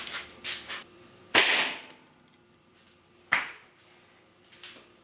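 A broadhead-tipped arrow shot into a ballistic gelatin block backed by plywood: a few light clicks, then a loud sharp whack of the shot and impact about a second in. A second sharp knock follows about two seconds later.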